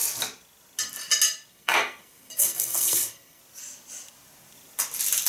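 Kitchenware clattering and scraping in about five short bursts: a metal baking tray lined with foil and a silicone cake mould being handled while the hot baked cake is worked loose.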